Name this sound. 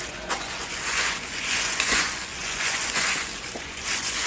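food mixing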